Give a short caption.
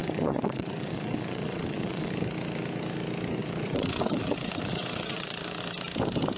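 Small engine-driven water pump running steadily while filling a water-filled AquaDam flood barrier.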